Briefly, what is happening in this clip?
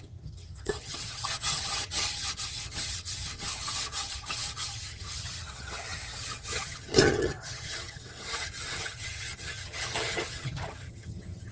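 A few knocks and clatters of household handwork.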